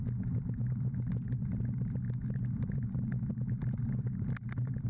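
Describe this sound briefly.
A steady, loud, low engine drone that holds an even pitch throughout, with no revving.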